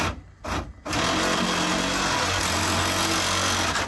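Reciprocating saw (Sawzall) given two short trigger blips, then run steadily for about three seconds cutting through an already-cracked part behind a car's grille, stopping suddenly near the end.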